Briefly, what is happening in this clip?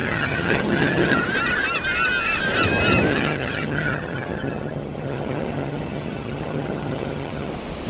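Ocean surf breaking and rushing up the beach, with wind buffeting the microphone.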